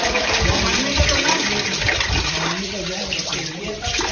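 Water from a small spring trickling down the rock into a pool, with splashing as cupped hands scoop water and splash it onto faces.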